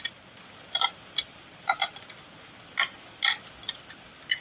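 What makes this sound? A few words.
raindrops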